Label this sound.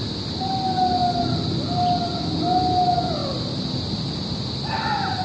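animal calls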